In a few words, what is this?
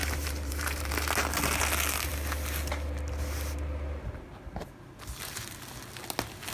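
plastic wrap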